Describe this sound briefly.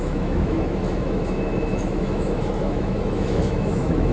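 Nova Bus LFS city bus heard from inside the cabin while under way: a steady low engine and road rumble with a drivetrain whine whose pitch rises and falls as the bus speeds up and slows.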